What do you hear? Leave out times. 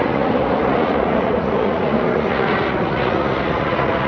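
The Screaming Sasquatch, a Taperwing Waco biplane with a radial piston engine and a jet engine mounted underneath, flying aerobatics overhead.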